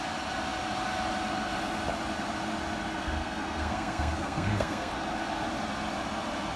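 Steady whirring hum of a fan running, with a faint click about four and a half seconds in.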